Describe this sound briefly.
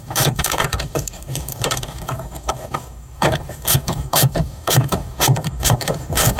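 A wrench ratcheting in quick runs of metallic clicks as the power antenna motor's mounting bolts are backed out.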